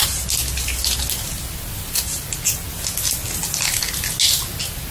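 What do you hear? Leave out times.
Thin plastic piping bag crinkling in the hand as slime is squeezed out of it.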